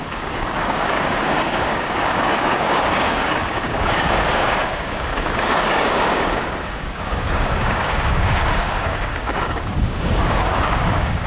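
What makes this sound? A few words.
skiing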